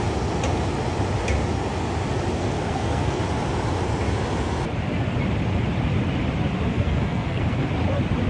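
Steady rushing roar of water from Niagara Falls, a dense even noise with no break. The highest hiss drops away about halfway through.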